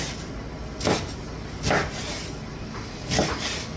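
Kitchen knife chopping a raw paddlefish fillet into chunks on a wooden cutting board: three sharp knocks of the blade striking the board, with a fainter one at the start.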